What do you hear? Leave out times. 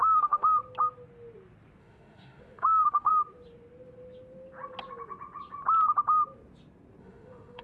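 Zebra dove (perkutut) with a high, small voice cooing: short notes given singly or in pairs, and several fast runs of many quick notes.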